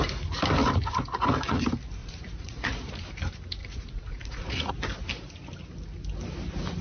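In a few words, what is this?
dog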